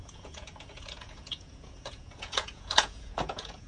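Light clicks and taps from a paper lunch box being handled while eating by hand, with a cluster of sharper clicks between about two and three seconds in.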